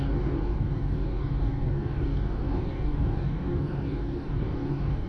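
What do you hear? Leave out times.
Steady jet engine and rushing air noise heard inside an airliner cabin while climbing after takeoff: a constant drone with a low, even hum.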